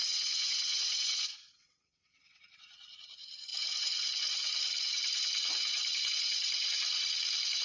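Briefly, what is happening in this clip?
A gouge cutting the outside of a spinning wooden bowl on a lathe, a loud steady hiss of shavings coming off.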